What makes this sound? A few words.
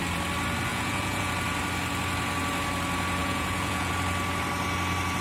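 truck engine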